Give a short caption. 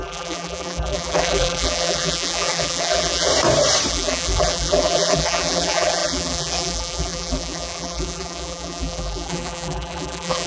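Onion and spice masala sizzling in a metal pan as it is stirred with a spoon, the frying hiss coming and going in long stretches.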